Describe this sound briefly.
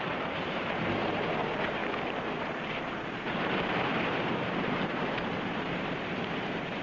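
A steady rushing noise.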